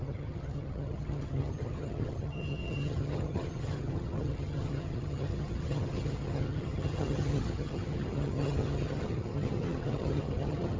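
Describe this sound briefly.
R62A New York City subway train starting to move along the track.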